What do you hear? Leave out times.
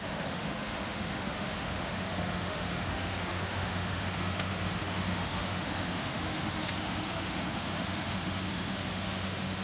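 Kubota WRH1200 combine harvester running at close range while cutting corn stalks: a steady engine hum under a dense mechanical rushing noise from the header and threshing gear.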